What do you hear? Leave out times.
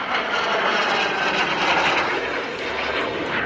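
Formation of L-39 Albatros jet trainers flying past overhead.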